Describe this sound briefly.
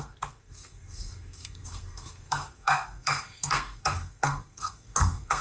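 Steel spoon stirring powdered spices in a ceramic bowl, clinking and scraping against the bowl.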